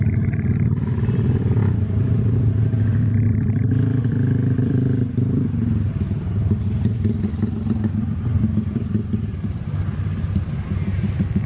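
Road traffic close by: engines of a bus and motorcycles running, steady at first and more uneven about halfway through as motorcycles pass.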